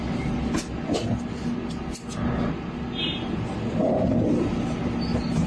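Cardboard carton being handled and opened by hand: scattered clicks and scrapes, with a louder rustle about three and a half seconds in, over a steady low rumble.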